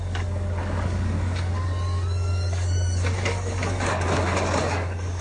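Heavy machinery running with a steady low hum, with scattered metallic knocks. A louder rush of noise comes about four seconds in.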